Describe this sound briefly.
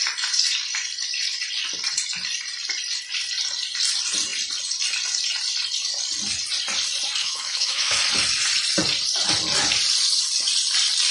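Pigeons and meat sizzling as they brown in a frying pan, a steady hiss with scattered clicks and knocks as tongs turn the pieces.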